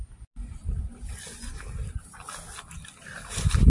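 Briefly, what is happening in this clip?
Gusty wind buffeting the microphone as a rainstorm gathers.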